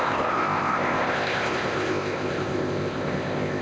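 Diesel train approaching along the line, its engine and wheels a steady rumbling noise.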